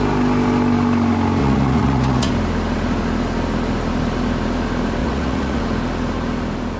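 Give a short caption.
Turbocharged six-cylinder petrol SUV engine idling through its exhaust shortly after a cold start.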